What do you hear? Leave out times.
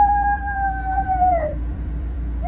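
Small dog howling.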